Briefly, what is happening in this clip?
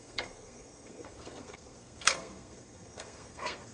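Metal clicks and clacks from working a portable sawmill's log-handling gear.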